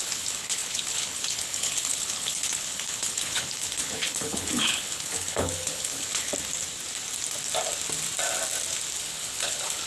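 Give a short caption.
Egg-coated chicken kababs shallow-frying in hot oil on a flat pan: a steady sizzle full of small crackles and pops.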